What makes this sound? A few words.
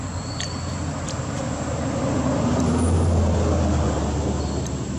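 vehicle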